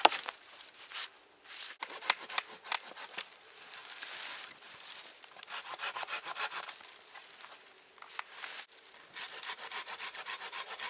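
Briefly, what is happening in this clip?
Folding pruning saw cutting through a dead branch, in long runs of quick back-and-forth strokes with short pauses between them.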